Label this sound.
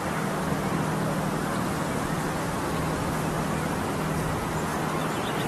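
ambient noise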